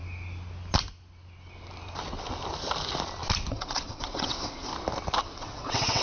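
Airsoft gunfire: three loud, sharp cracks about two seconds apart, then a short, fast rattling burst near the end.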